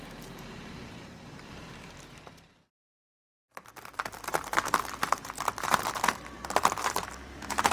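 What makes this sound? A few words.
pasta crushing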